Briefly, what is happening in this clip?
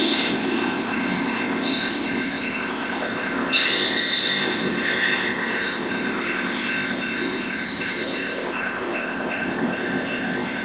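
Freight train's covered hopper cars rolling past, with a steady rumble of steel wheels on rail and high, drawn-out squealing from the wheels that comes and goes.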